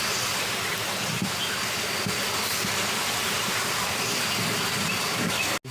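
Steady outdoor background hiss with a faint, steady insect drone, and a few soft knocks of a cleaver cutting a lemon on a wooden board. The sound cuts out for an instant about five and a half seconds in.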